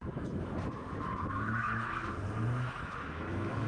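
Open-wheel sports car drifting, its engine note wavering as the rear tyres squeal and skid. The sound starts abruptly just after the beginning.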